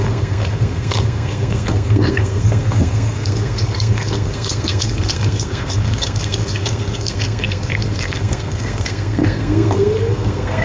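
Mother cat faintly chewing and licking at birth remains beside her newborn kittens, a run of small wet clicks. A short rising squeak comes about nine and a half seconds in.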